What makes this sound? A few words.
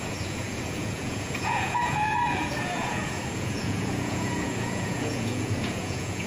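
rooster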